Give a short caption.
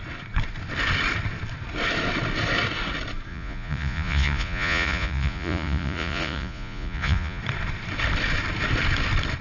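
Wind and handling noise on a helmet-mounted action camera: uneven bursts of rustling and scuffing of clothing, snowboard and snow close to the microphone, with a few sharp knocks.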